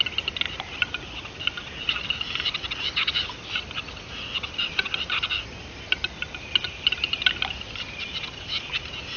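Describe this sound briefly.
A dense, continuous chorus of high clicking and chattering animal calls.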